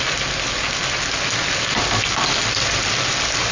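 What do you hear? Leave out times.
Potato balls deep-frying in hot oil in a small pan: a steady sizzle with scattered crackles and pops.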